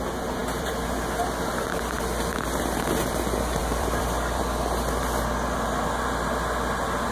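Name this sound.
room noise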